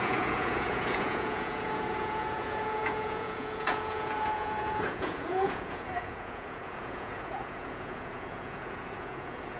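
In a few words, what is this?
engine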